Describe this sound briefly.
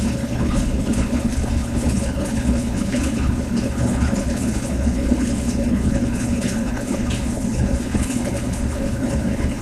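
Stir-fried pork and onions sizzling in a frying pan while a wooden spatula stirs and scrapes through them, with a few knocks of the spatula against the pan, over a steady low hum.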